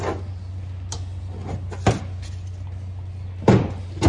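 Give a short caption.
Ratchet and socket extension working the tight cover bolts out of a stock LS truck oil pump: scattered ratchet clicks and metal knocks against a steel bench, over a steady low hum.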